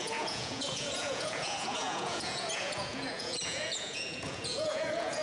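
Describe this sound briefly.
Indoor basketball game: the ball bouncing on the court amid players' and onlookers' voices, all echoing in a large gym.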